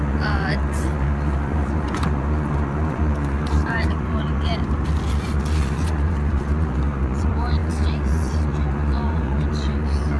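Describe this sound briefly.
Steady, loud low drone of a jet airliner cabin in flight, with a faint murmur of passengers' voices and a few light clicks and rustles.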